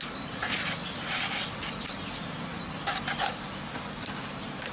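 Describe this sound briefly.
Handling noise from reconing a subwoofer: scattered small clicks and short rustles and scrapes as hands work the paper cone, spider and tinsel leads into the basket, with a faint steady hum underneath.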